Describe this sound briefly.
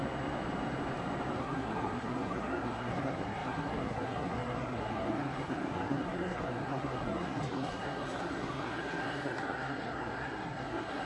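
Cabin drone of a Pilatus PC-12's single Pratt & Whitney PT6A turboprop engine running steadily, heard from inside the aircraft with a low propeller hum.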